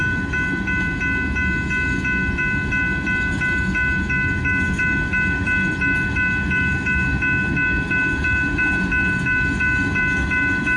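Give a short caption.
Loaded tank cars of a freight train rolling past at a grade crossing, the wheels rumbling and clacking on the rail joints. Over it a crossing warning bell rings steadily at a high pitch.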